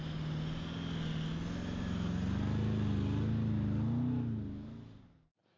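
A four-wheel-drive's engine running under load, its pitch wandering up and down and rising gently; it fades in at the start and fades out about five and a half seconds in.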